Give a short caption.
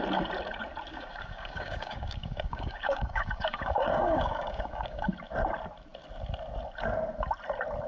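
Underwater sound picked up by a camera held below the surface: irregular water gurgling and sloshing with scattered sharp clicks.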